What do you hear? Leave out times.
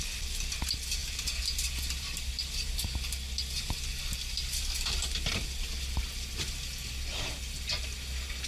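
Fishing boat deck noise: a dense crackling hiss of many small clicks from the line-handling gear and spray, over the low steady drone of the boat's engine.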